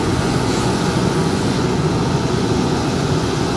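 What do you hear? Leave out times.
Volvo EC210B crawler excavator's diesel engine running steadily under load while the arm and bucket dig through wet mud.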